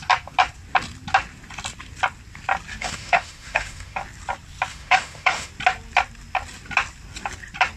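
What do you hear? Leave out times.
Water buffalo chewing wet water plants.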